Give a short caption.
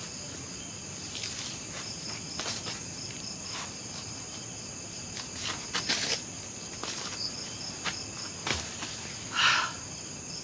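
A steady, high-pitched chorus of night insects such as crickets, with scattered rustles and light knocks from someone moving over dry banana-leaf litter and sitting down.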